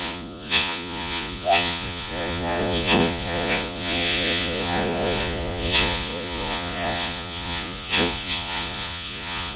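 Oiled hands rubbing and fluffing fine dry vermicelli noodles in a glazed clay dish: a steady crackly rustle of the strands, with a few sharp clicks scattered through it.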